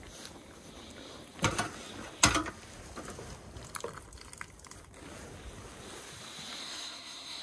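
Hot soup being ladled from a pot into a bowl: soft liquid sounds, with two knocks of the ladle against the cookware a little under a second apart, about two seconds in, and a small click a couple of seconds later.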